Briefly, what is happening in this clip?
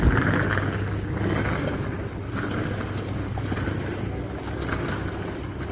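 Passenger train coaches rolling slowly past on the track.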